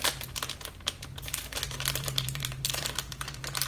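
A small plastic candy packet crinkling and crackling in irregular bursts as fingers pick and pull at it to get it open.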